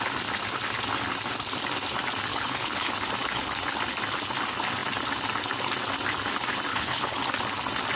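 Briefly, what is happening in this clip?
Fish broth with tomatoes and greens bubbling at a steady boil in an uncovered stainless steel pan.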